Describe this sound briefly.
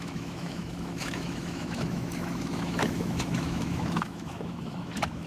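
Escort motorboat's engine humming steadily, with water rushing and the swimmer's front-crawl strokes splashing alongside.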